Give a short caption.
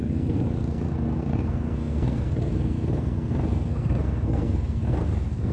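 Kawasaki KFX 700 ATV's V-twin engine running while it is ridden, its pitch rising and falling with the throttle, with a few brief clattering knocks.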